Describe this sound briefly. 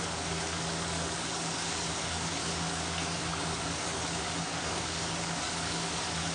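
Oil sizzling steadily as floured fish pieces deep-fry in a wok, over a steady low hum.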